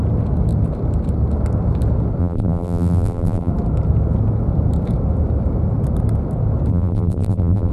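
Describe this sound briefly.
A steady low rumble holds at an even level throughout, with faint scattered clicks over it.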